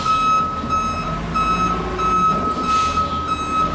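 Garbage truck's reversing alarm beeping steadily, about three beeps every two seconds, over the low running of the truck's engine as it backs up. Two short hisses come through, one just after the start and one about two and a half seconds in.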